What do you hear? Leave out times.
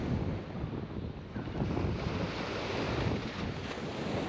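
Small waves washing onto the beach, with wind buffeting the microphone in uneven gusts.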